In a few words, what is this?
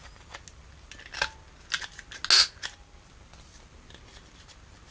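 corner punch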